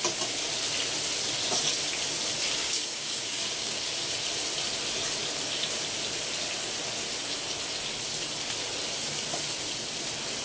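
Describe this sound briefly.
Chicken pieces and chopped onion sizzling in hot oil in a stainless steel wok, a steady frying hiss with a few scattered clicks.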